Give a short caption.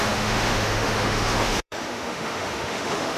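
Outboard engines of a center-console boat running through rough water, their pitch rising and falling with the throttle, over steady surf and wind buffeting the microphone.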